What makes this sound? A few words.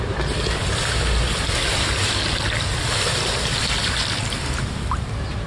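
pouring liquid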